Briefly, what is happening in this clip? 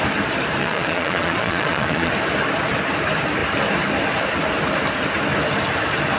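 Water rushing steadily through a cut in a mud bank into a flooded channel, a constant loud flow with a few small splashes and knocks.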